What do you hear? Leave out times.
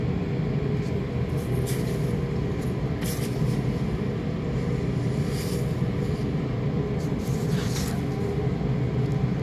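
Steady low mechanical hum of room machinery, with several brief rustles of a paper handout being handled with a gloved hand.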